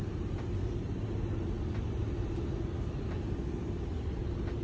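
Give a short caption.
Steady low rumble of road and engine noise inside a moving car's cabin, driving at highway speed.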